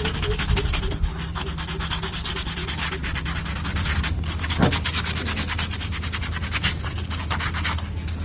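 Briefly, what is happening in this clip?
Sandpaper rubbed back and forth by hand over a hardened repair patch on a plastic frame, a dense scratchy sanding sound.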